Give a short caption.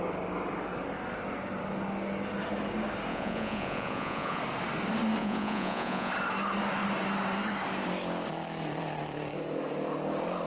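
A rally car passing at speed.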